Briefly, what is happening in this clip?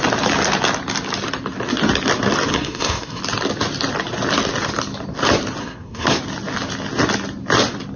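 Plastic poly mailer bag being pulled and torn open by hand: scattered sharp crackles and clicks of the plastic.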